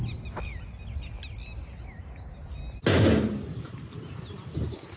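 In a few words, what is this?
thump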